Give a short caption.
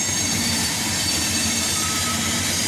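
Freight train rolling past at a grade crossing: covered hopper cars running over the rails with steady wheel squeal and clatter.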